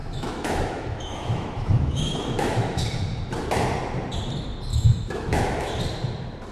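Squash rally: sharp racquet strikes on the ball and the ball hitting the walls, about one every half second to second, echoing in the enclosed court, with short high squeaks from the players' shoes on the wooden floor between hits.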